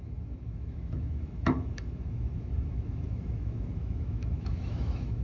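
A micro spot dent-repair welder with a rocking foot working a car body panel: a sharp metallic click about one and a half seconds in, a lighter one just after, over a steady low rumble.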